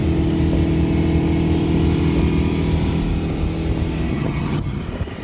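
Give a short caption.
Engine of a 2006 Ebbtide 2600 SL cuddy bowrider running steadily at high speed, near 5,000 rpm, with wind and water rushing past the hull.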